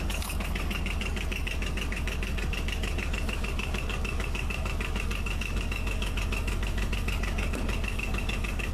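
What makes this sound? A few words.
ATV engine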